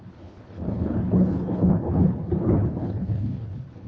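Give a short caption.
Thunder rumbling.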